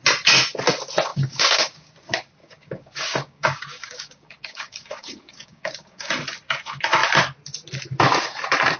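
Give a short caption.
A trading-card box and its foil-wrapped pack being torn open by hand: repeated crinkling and ripping of wrapper and foil.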